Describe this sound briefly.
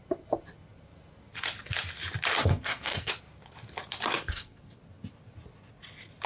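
Foil-lined paper butter wrapper rustling, crinkling and tearing as it is opened.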